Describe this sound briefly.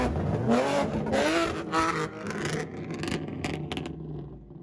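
A car accelerates hard away, the engine note rising again and again through quick gear changes. It fades with distance, with a few sharp cracks along the way.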